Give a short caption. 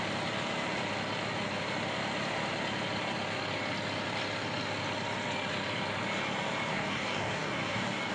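Engine of a 1980s Hero Majestic moped, a small two-stroke, idling steadily without a break.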